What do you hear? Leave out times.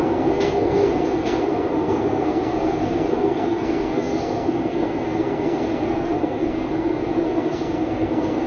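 Kawasaki-CRRC Qingdao Sifang CT251 metro train heard from inside the passenger car as it runs through a tunnel between stations. Its wheels and running gear make a steady, even rumble with a low hum over it.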